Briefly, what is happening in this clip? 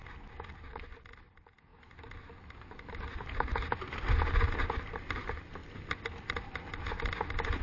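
Wind buffeting a mountain-bike camera's microphone, with the rattle and clatter of the bike rolling over a rough dirt trail and sharp knocks from roots and rocks.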